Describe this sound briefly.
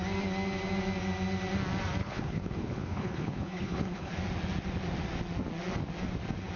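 Cheerson CX-20 quadcopter's brushless motors and propellers running in flight, heard close up from a camera on the drone.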